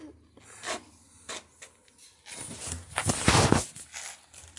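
Handling noise from a phone being picked up and moved: a few soft knocks and rubs, then a loud rushing scrape of the phone against clothing about three seconds in, lasting about a second and a half.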